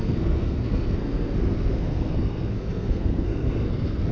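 Wind rushing and buffeting over the microphone of a motorcycle riding at road speed, a steady low rumble with the bike's running underneath.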